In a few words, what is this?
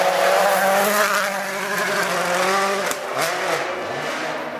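rally car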